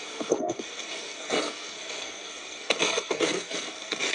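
Radio spirit box sweeping rapidly across stations: a steady static hiss broken every second or so by brief, clipped snatches of broadcast sound and crackle.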